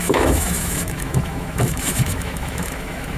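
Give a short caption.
Small outboard motor running steadily at trolling speed, with wind on the microphone.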